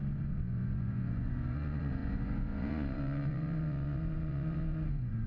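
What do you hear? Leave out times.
Aprilia RSV Mille R's V-twin engine at racing speed, the pitch climbing through the revs and dropping suddenly at each upshift.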